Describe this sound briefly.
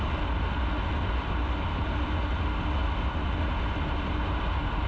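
Riding a motorcycle at a steady pace: the engine runs evenly under a loud, steady rush of wind and road noise on the bike-mounted microphone, with a deep rumble beneath.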